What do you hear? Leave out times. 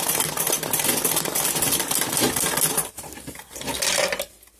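Traditional black domestic sewing machine (kara makine) stitching freehand embroidery, the needle running in a rapid, dense clatter of stitches.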